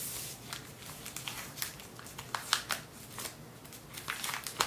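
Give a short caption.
A frosted plastic bag crinkling in irregular bursts as a keyboard is pulled out of it and the bag is handled.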